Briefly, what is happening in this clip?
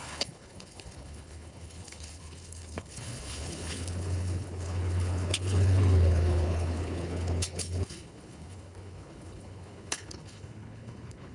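Food sizzling on a flat-top griddle, with scattered sharp clinks of metal utensils.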